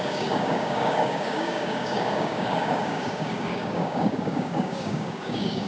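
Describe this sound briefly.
Yokosuka Line E217-series electric train running into the platform and slowing as its cars pass close by, with steady, loud wheel-on-rail noise.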